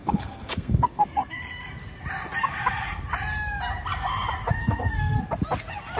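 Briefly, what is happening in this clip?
Young gamecock stags crowing repeatedly, several birds overlapping one another, with clucking in between.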